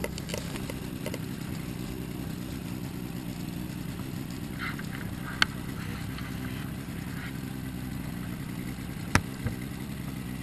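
Boat's outboard motor idling steadily. A sharp knock about halfway through and two more close together near the end.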